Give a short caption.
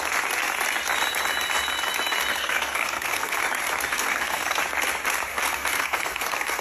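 Crowd applauding, many people clapping steadily together.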